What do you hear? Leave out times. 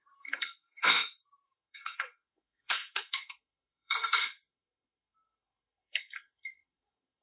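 Eggshells being cracked with a metal spoon: a run of sharp taps and shell crackles.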